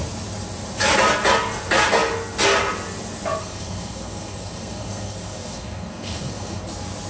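Four or five sharp clatters of kitchen things being handled in quick succession, then a fainter knock, over a steady hiss in the background.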